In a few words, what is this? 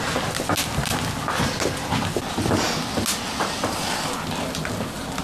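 stirring stick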